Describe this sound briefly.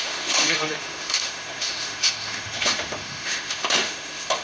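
Irregular sharp clicks and knocks, about ten in all.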